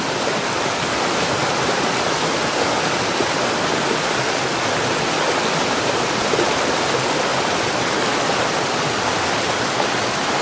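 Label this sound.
waterfall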